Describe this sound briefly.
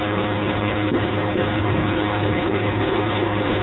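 Steady electrical mains hum, a buzz with many evenly spaced overtones.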